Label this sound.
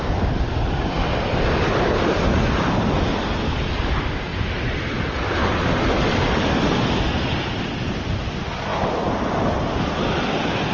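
ocean waves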